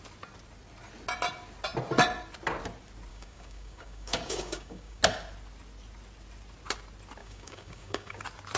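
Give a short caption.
Glassware and a wooden glass-fronted cabinet being handled.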